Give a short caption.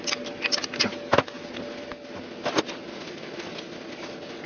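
Metal clicks and taps of bolts being threaded and snugged by hand into a B&G circulator pump's new bearing assembly, a few of them sharper knocks. A steady hum runs underneath.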